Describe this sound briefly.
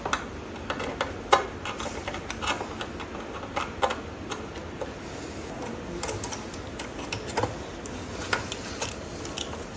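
Irregular light clicks and taps of small screws and a hex screwdriver being handled against the 3D printer's housing as its bottom cover is refitted.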